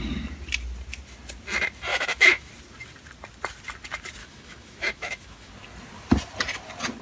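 Gloved hands handling a Howard 200 rotavator's cast-metal clutch housing: scattered faint clicks, rubs and small metallic knocks as the parts are turned over and touch.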